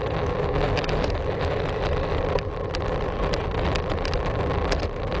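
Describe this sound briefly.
Wind rushing over a GoPro Hero 4's microphone on a moving bicycle: a loud, steady rush with frequent small clicks and rattles.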